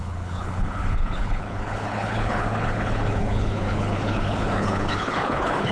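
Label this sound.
dump truck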